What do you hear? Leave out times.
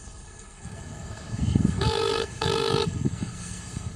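Mobile phone ringback tone as a call is placed.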